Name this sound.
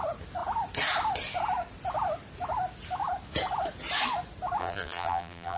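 pet animal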